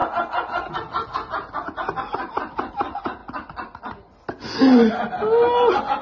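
A person laughing, a quick run of stifled chuckles at about five or six pulses a second. After a short break and a click a little past halfway, a voice laughs again, its pitch rising and falling.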